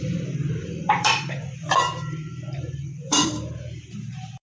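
A ladle and a stainless-steel lid clinking against a cooking pot as it is covered: four sharp metallic clinks, some with a brief ring, over a steady low hum that cuts off near the end.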